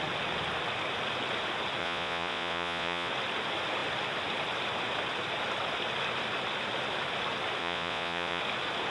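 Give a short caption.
Shallow river flowing over a stony bed.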